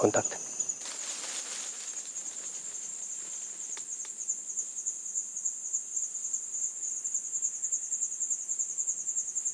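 High-pitched chorus of rainforest insects, a steady, rapidly pulsing cricket-like trill.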